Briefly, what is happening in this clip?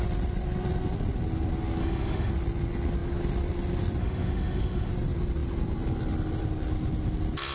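A sport motorcycle's engine running steadily at highway speed, heard from an onboard camera with wind noise on the microphone.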